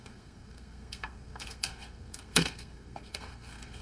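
The spring-loaded scissors of a Gerber Armbar Drive multi-tool snipping paper: a handful of light, sharp clicks, the loudest a little past halfway.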